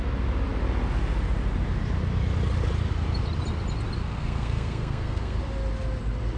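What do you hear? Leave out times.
Traffic on a busy city street: cars and motorcycles passing by, a steady rumble.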